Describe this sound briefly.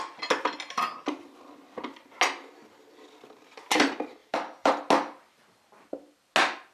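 Metal bar clamps being unscrewed and taken off a glue-up, clanking and knocking against wooden clamping blocks and the workbench in a series of sharp, irregular clanks.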